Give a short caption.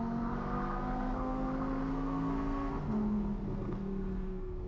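A 2022 Audi R8 Performance's V10 engine through its Quicksilver exhaust, heard from inside the cabin.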